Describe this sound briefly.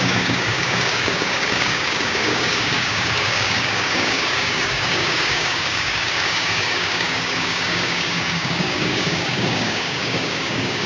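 H0-scale model freight train of tank wagons rolling along the layout's track: a steady hiss of the wheels on the rails, with a faint low hum beneath.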